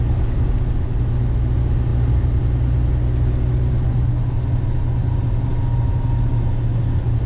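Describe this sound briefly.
Western Star tipper truck's diesel engine and tyres heard from inside the cab while driving, a steady deep drone that holds even throughout.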